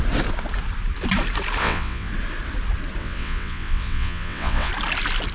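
Small ripples of calm sea water lapping and trickling over a pebble shore, a steady gentle wash.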